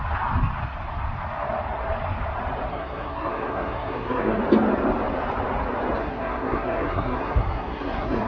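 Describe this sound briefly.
Motorway traffic passing steadily, lorries swelling and fading, with wind buffeting the microphone.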